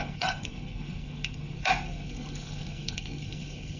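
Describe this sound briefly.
Butter melting in hot oil with a faint sizzle, stirred with a metal spoon in a non-stick pot.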